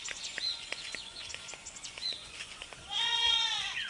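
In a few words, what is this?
goat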